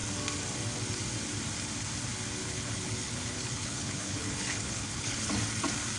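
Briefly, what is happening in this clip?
Chicken pieces and onion sizzling in oil in a nonstick frying pan, a steady hiss.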